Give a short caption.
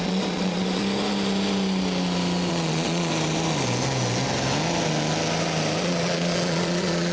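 John Deere 4555 pulling tractor's diesel engine at full throttle hauling the weight-transfer sled, loud and steady.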